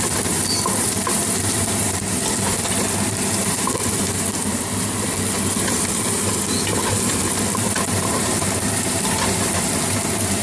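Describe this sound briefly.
Sliced onions and ginger sizzling as they sauté in oil in a pot, stirred with a wooden spatula that scrapes and taps the pan now and then, over a steady low hum.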